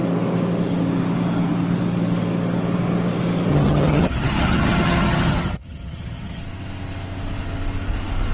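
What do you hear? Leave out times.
John Deere 9580i WTS combine harvester running steadily under load, a continuous machine drone with a low, even hum.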